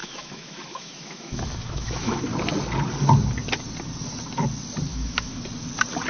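A small metal boat being paddled: paddle strokes in the water and scattered knocks of the paddle and gear on the hull, starting about one and a half seconds in over a low rumble.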